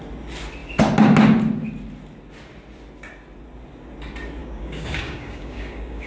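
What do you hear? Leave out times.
Heavy plastic bucket tipped and rocked on its rim over bitumen membrane on a concrete floor.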